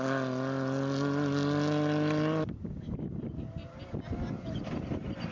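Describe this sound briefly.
Ford Fiesta rally car engine revving hard, its pitch climbing and dropping again and again with gear changes and lifts, and wavering in places. The sound changes abruptly a few times.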